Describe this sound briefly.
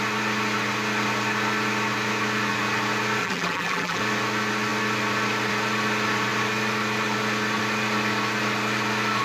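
Walita Master Pro blender motor running steadily at its top speed, blending a batter of whole jabuticabas, oil, eggs and sugar.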